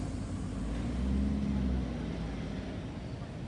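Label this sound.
car exhaust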